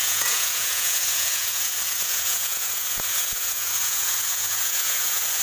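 Hot oil sizzling steadily in an aluminium kadai as raw banana pieces go into shallots, garlic and dried chillies frying with turmeric.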